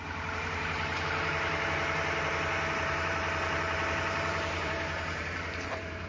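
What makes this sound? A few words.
truck engine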